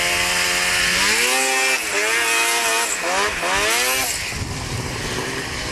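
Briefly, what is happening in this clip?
Ski-Doo 800 two-stroke snowmobile engine revving, its pitch rising and falling again and again as the throttle is worked.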